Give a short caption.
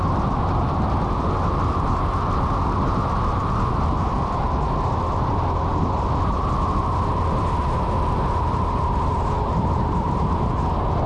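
Onboard riding sound of a Honda SH 300 scooter's single-cylinder engine under way, with steady wind rush on the microphone and road noise. A continuous drone that drifts slightly in pitch, with no breaks.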